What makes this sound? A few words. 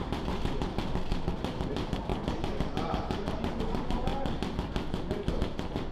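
punching bag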